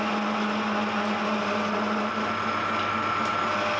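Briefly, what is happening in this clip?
A metal-turning lathe running steadily while a carbide tool cuts a steel locomotive driving-wheel blank, facing it back to form a spigot. It makes a steady machine whir with a few held tones.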